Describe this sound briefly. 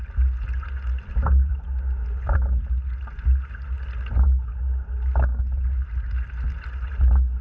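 A Fluidesign single scull being rowed.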